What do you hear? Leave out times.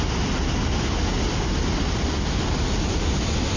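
Steady wind rumble on the microphone over an even rushing hiss of sea, with no distinct event.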